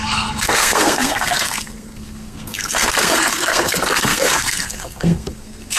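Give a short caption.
Small northern pike thrashing and splashing at the surface on the line, in several separate bursts.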